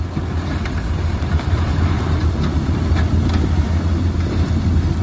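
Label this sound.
tractor engine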